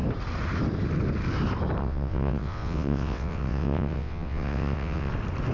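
Wind buffeting the action camera's microphone as a mountain bike descends at speed, over tyres rolling and crunching on dirt and gravel and the bike rattling over the bumps.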